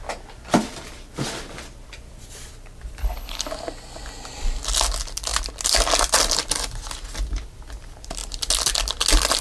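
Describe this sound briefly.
Foil trading-card pack wrappers crinkling and tearing as they are opened and handled by hand, in irregular rustling bursts with small clicks.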